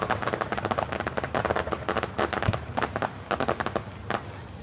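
Fireworks crackling: a dense run of rapid small pops from crackling stars, with a low boom about two and a half seconds in and two sharp bangs near the end, the last the loudest.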